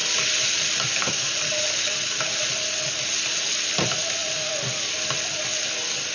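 Cut green beans sizzling in oil in an aluminium wok, stirred with a wooden spatula that scrapes and knocks against the pan a few times, the sharpest knock about three and a half seconds in.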